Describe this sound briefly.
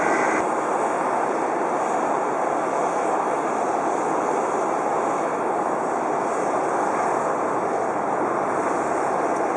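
Boeing 747-8F jet engines at takeoff power on the runway, a loud, steady rush of noise.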